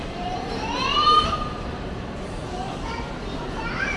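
Shopping-mall ambience of indistinct voices, with a child's loud call rising in pitch about a second in, the loudest sound.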